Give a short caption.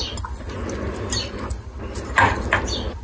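Hands rubbing salt and turmeric into raw rohu fish pieces in a glass bowl: faint wet handling.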